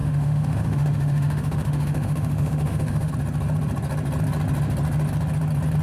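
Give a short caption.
Chevrolet Nova drag car's engine.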